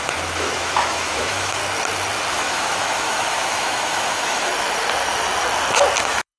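Steady outdoor background hiss picked up by a handheld camera's microphone, with a few sharp clicks. The sound cuts off abruptly near the end.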